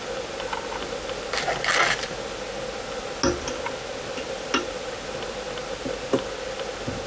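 Fly-tying handling at the vise: a brief rustle and scrape of thread and hackle, then a few separate light clicks of tools and fingers at the hook. A faint steady hum sits underneath.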